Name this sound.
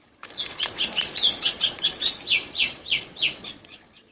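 bird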